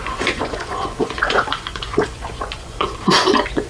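People slurping and gulping mandarin oranges in syrup straight from plastic fruit cups: wet sucking, swallowing and small liquid clicks, with a brief louder noise a little past three seconds in.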